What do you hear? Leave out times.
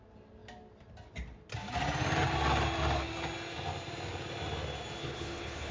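A few clicks and knocks.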